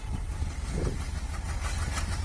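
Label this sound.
diesel train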